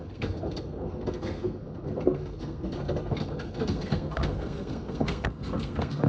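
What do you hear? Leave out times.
Hail hitting the house's roof and windows: a dense, irregular clatter of hard impacts over a steady rush of storm noise.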